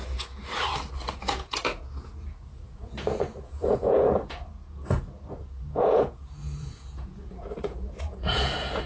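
Small handling noises at a hobby workbench: scattered clicks, taps and rustles of plastic model parts and tools being picked up and set down, with a sharper click about five seconds in.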